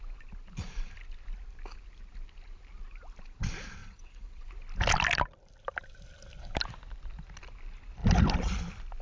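Sea water sloshing and gurgling around a camera at the surface as it dips under and comes back up, with a few short rushes of water, the loudest about five and eight and a half seconds in.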